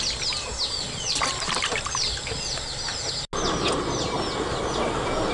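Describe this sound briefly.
Outdoor yard sounds: many short high bird chirps repeat throughout, with chickens clucking.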